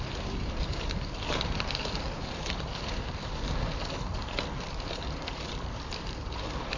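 Bicycle in motion: wind rumbling on the microphone over steady tyre noise, with many scattered crackling ticks from the tyres rolling over a rough surface.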